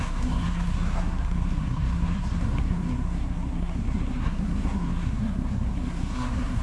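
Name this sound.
car engine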